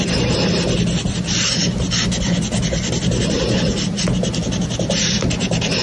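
A red colored pencil scratching faintly on paper in quick, continuous shading strokes as it colors in a drawing.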